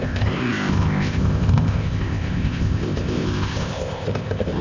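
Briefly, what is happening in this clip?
Several dirt-bike engines revving and passing, their pitch rising and falling as riders work the throttle through muddy woods trail.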